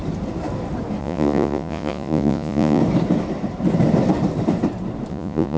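Train wheels clattering over rail joints and points in irregular loud bursts over a steady running rumble, heard from inside the front car of a JR Kobe Line rapid train.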